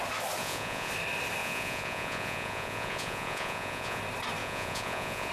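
Roped hydraulic elevator travelling: a steady hum with a faint high whine, and a few light clicks partway through.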